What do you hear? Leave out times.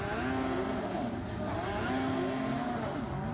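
Several racing snowmobile engines revving up and down together, their pitches rising and falling as the sleds work around the snocross track.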